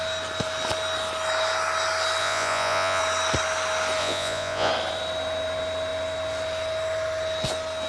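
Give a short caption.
The built-in battery-powered electric air pump of a Hazli Ventura inflatable foam sleeping pad runs with a steady whine, inflating the pad.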